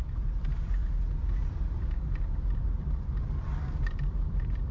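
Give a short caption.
Car driving through city traffic: a steady low rumble of engine and road noise.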